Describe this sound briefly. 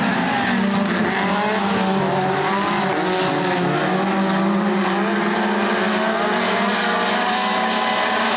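A pack of four-cylinder dirt-track race cars running laps, several engines at once, their pitch rising and falling together as they lift through the turns and accelerate down the straights.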